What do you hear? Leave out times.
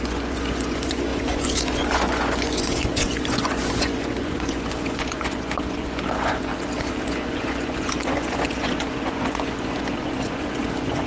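Young Jindo dogs eating boiled pork by hand.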